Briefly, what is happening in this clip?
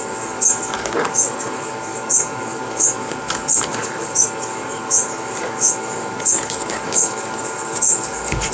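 Hand leatherwork at the bench.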